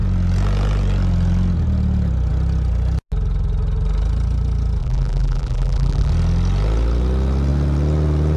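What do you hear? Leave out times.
Sporting trials car's engine running under load, its pitch rising and falling repeatedly as the throttle is worked, heard from a camera fixed low on the car's side.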